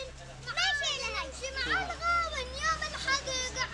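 A child's high voice chanting verses in Arabic, the notes gliding and held, over a steady low hum.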